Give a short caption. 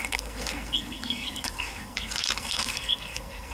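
Close handling of pearls and a large freshwater mussel: scattered sharp clicks of hard pearls tapping together in the hand and against the shell.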